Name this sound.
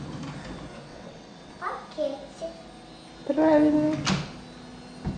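toddler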